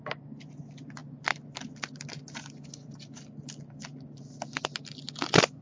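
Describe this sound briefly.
Clear plastic trading-card holders and sleeves being handled: a string of small irregular clicks, scrapes and crinkles as a card is fitted into a rigid plastic case.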